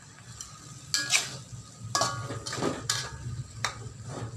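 A metal spatula scraping and clanking in a wok while stir-frying chicken pieces with freshly added onion. Several sharp clanks ring out over a faint sizzle of the frying.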